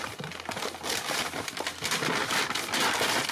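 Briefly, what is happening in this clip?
Packing paper being crumpled and rustled by hand.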